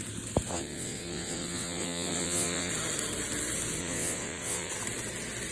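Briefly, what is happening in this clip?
N scale model train running along sectional track.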